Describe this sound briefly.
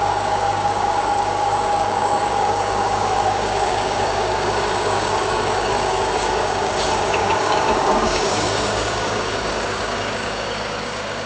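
BMW N55B30A 3.0-litre turbocharged inline-six petrol engine running steadily.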